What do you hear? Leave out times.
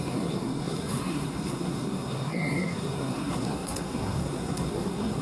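Small propane burner lit under a pot.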